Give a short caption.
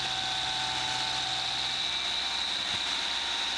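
Massey Ferguson 165 tractor engine running while its hydraulics raise a loaded tipping trailer.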